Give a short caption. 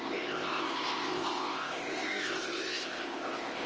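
Several racing stock car engines running hard as a pack laps the track. Their pitch keeps rising and falling as cars accelerate and pass one after another.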